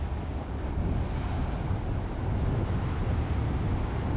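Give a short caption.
Ocean surf washing steadily, with wind gusting over the microphone as a low rumble.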